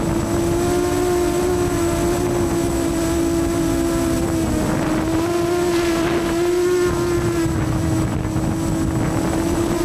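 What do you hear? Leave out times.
Emax MT1806 brushless motors and propellers of a ZMR250 racing quadcopter on a 3S battery, heard from a camera on the frame: a loud, steady whine whose pitch wavers up and down a little, over wind noise.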